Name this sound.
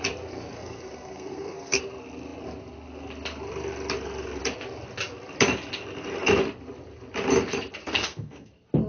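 spinning top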